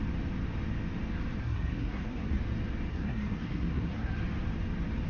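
Steady low rumble of background room noise, with a faint high hiss about every three seconds.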